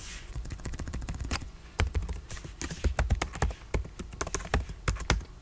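Typing on a computer keyboard: a quick, uneven run of keystrokes, with a few louder key taps among them.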